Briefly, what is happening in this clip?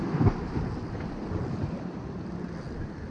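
Small waves washing and splashing against the rocks of a jetty, with wind buffeting the microphone.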